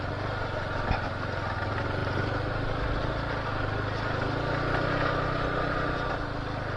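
Motorcycle engine running steadily at low speed, heard faintly.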